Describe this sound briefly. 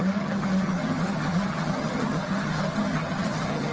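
Many motocross bikes' engines running together in a dense, steady mass of sound, their overlapping notes wavering up and down in pitch.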